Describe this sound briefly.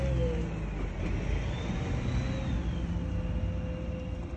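SHERP ATV's diesel engine running as the machine crawls along a sandy trail. The low engine rumble is steady, with a high whine above it that rises and falls again and again.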